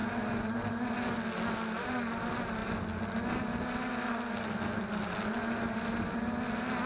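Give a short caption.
FreeX Skyview quadcopter's motors and propellers running in flight, heard close up from the onboard camera: a steady, loud buzzing hum whose pitch wavers slightly as the throttle shifts.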